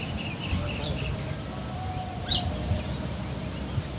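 Outdoor rural ambience: a steady high-pitched insect drone, a few short bird chirps (the clearest, a quick downward sweep, about two and a half seconds in), and a low rumble underneath.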